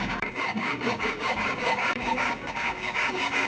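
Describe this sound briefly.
Hand file rasping back and forth across a metal ring band in quick, even strokes.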